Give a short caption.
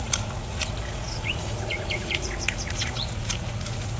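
Birds chirping in the background, with a few short rapid trills, over a steady low hum; sharp small clicks are scattered throughout.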